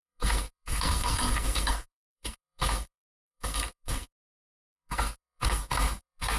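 Typing on a computer keyboard: short clusters of key clicks with silent gaps between them, and a quick flurry of keystrokes about a second in.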